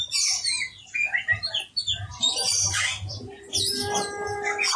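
Birds calling: scattered high-pitched chirps throughout. Near the end comes a louder quick run of lower notes, which fits the cooing of the caged zebra dove (perkutut).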